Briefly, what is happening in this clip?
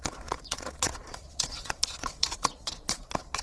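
A metal spatula stirring and scraping a stiff cement-based hydraulic sealing compound in a plastic tub as it is mixed with water for filling cracks in concrete: a fast, continuous run of gritty scrapes and clicks, with a couple of louder knocks against the tub.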